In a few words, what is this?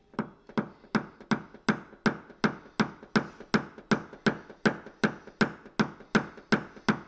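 hammer tapping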